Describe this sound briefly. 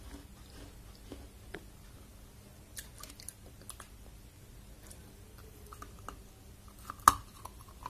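Small clay cup (diya) being bitten and chewed. There are two sharp snaps as pieces break off.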